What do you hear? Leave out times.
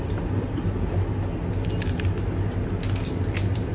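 Scattered light clicks and taps of a kitchen knife and fruit being handled on a cutting board, over a steady low hum.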